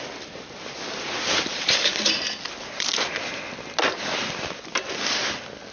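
Dry twigs and bamboo crackling and snapping, with rustling and a few sharp cracks about two and a half to three and a half seconds in.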